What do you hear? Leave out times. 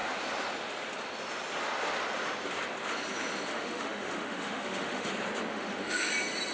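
Freight train of flatcars loaded with steel pipe rolling past: a steady rush of steel wheels on rail with repeated clacks as the trucks pass. Short high-pitched wheel squeals come now and then.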